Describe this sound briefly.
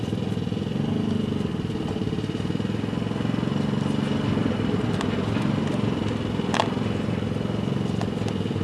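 A motor running steadily in the background, a low even drone.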